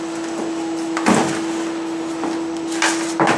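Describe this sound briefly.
Handling noise from assembling a softbox: nylon fabric rustling and a few scattered light knocks as the softbox's rear sleeve is opened and a white plastic multi-lamp light bank is set into it, over a steady hum.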